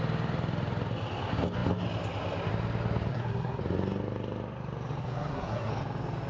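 Scania 164L's 580 hp V8 diesel with an open-pipe exhaust, pulling away and driving off under power. A short sharp knock sounds just under two seconds in, and the engine eases briefly about four and a half seconds in.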